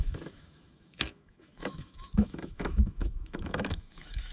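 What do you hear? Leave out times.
Scattered clicks and knocks from a spinning reel and rod being handled in a kayak.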